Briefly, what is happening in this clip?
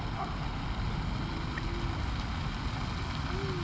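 Steady wind rumble buffeting the microphone.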